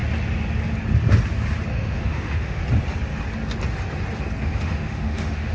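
Twin outboard motors running steadily as the boat moves under way, a low engine hum under water and wind noise, with a few dull knocks.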